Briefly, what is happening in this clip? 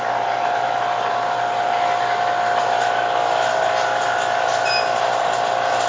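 Hermetic refrigerator compressor running with a steady hum and a clear tone, just switched on after its oil change.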